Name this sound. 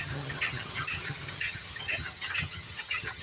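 engine parts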